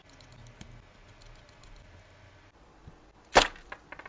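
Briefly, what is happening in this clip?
Long acrylic fingernails tapping and clicking on an iPhone's glass and metal frame while it is handled, a run of light ticks broken by four louder sharp clacks.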